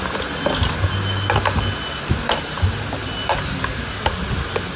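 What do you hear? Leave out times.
Irregular sharp clicks and knocks of hard plastic parts being handled and moved on a stripped-down scooter, over a steady low hum.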